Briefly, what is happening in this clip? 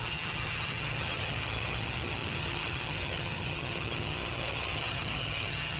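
Diesel tractor engines working hard under heavy load while pulling a trolley piled with sugarcane.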